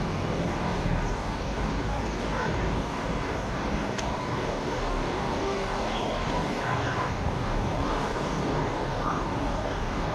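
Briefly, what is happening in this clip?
Steady road-traffic rumble.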